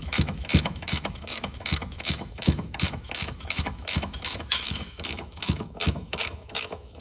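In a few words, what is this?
ratchet wrench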